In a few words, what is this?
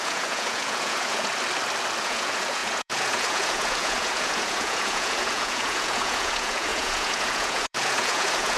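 stream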